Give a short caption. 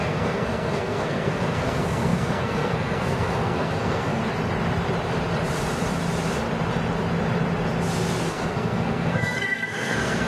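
New York City Subway A train running into an underground station.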